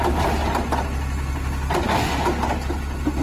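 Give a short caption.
Natural-gas automated side-loader garbage truck running steadily with a low engine hum while its arm lifts and dumps a recycling cart.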